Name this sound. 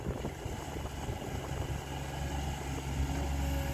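excavator engine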